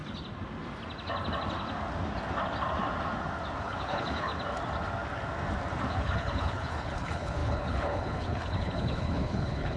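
Bombardier Flexity Swift articulated tram running on the rails, a steady rumble that grows louder about a second in as it draws near. A thin steady high whine comes in about halfway through.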